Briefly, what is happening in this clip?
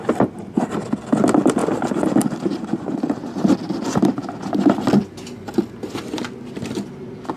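A cardboard shipping case being opened and unpacked: a blade drawn along the packing tape, cardboard rasping and scraping, and many knocks and thumps as the shrink-wrapped boxes inside are handled and stacked.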